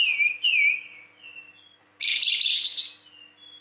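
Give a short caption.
Caged flamboyan songbird singing in full voice (gacor).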